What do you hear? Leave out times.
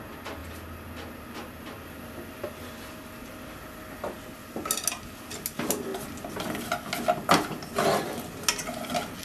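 Potato chunks sizzling as they fry in a non-stick pot.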